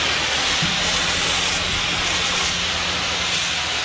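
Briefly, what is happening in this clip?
Pressure washer spraying the hauled-out boat hull to blast off barnacles and fouling: a steady hiss of the water jet over a low machine hum.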